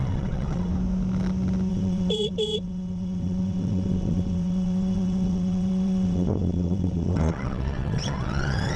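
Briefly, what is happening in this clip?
Electric RC car driving fast on a tarmac path, heard from its onboard camera: the motor whines up in pitch again and again as it accelerates, over a constant rumble of tyres and chassis.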